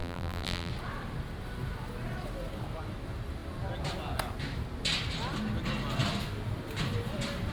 中福黃昏市場, Zhongli Dist. - Evening market
walking in the Evening market, traffic sound
Taoyuan City, Taiwan, August 2017